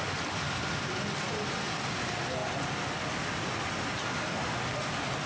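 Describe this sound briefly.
A steady hiss of outdoor background noise with faint voices in the background.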